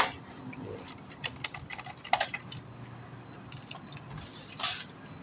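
Scattered small clicks of a screwdriver working the screws of a laptop's plastic bottom case, with a brief rustling scrape about four and a half seconds in.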